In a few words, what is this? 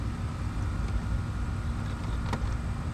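trim clips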